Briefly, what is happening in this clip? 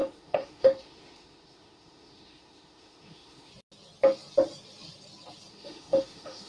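Cooking utensil knocking against a pan while stirring food in sauce.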